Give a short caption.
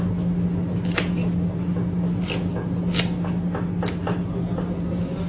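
Shears snipping through lionfish fin spines: a dozen or so short, sharp clicks and crunches at irregular intervals, over a steady low hum.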